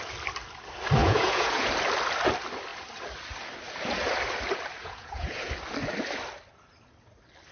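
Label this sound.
water splashing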